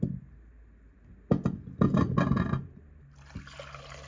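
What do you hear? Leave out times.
Small potatoes tumbling out of a glass bowl into a stainless steel saucepan, two bursts of knocking and clattering against the metal.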